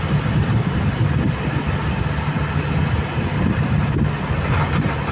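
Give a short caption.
Kobelco hydraulic excavators' diesel engines running steadily with a low rumble.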